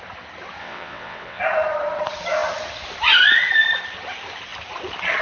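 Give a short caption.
Hunting hounds baying on the scent of a paca, a string of drawn-out, pitched bays.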